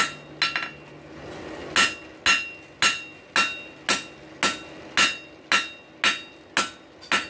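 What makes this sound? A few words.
hammer on anvil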